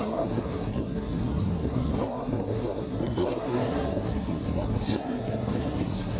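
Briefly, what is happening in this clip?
A crowd of motorcycle engines idling and revving as the pack pulls away at walking pace, with the nearest being a Yamaha XJ6's inline-four. The engine notes rise and fall throughout.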